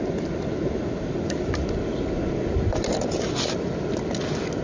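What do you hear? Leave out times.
A spoon scraping and knocking against a steel pan and a wooden mortar as chili paste and octopus are worked, short sharp scrapes and clicks in two spells, over a steady low background hiss.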